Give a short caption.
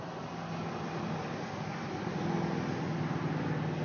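A procession of touring motorcycles riding past one after another, their engines swelling and fading as each bike goes by.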